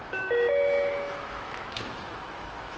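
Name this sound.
train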